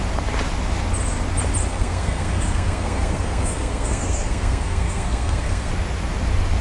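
A small bird's high, thin chirps: short notes repeated irregularly, alone or in quick pairs and runs of three, over a steady low background rumble.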